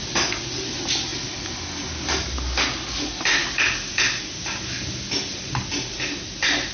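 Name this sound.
electric drill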